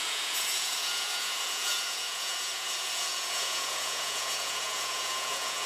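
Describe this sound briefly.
Handheld circular saw cutting through steel plate, a steady high cutting noise over the motor's hum.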